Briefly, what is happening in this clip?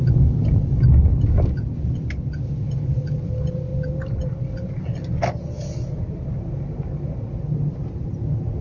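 Car interior noise while driving.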